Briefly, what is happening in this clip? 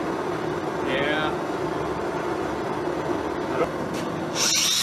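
Small air-fed micro burner running with a steady hiss.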